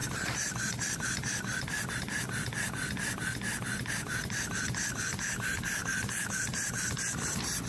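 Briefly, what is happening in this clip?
Small four-column reversing model steam engine running steadily on low pressure, about 2.5 to 3 pounds, with a fast, even beat of exhaust puffs and light mechanical rubbing. It is freshly run in and oiled.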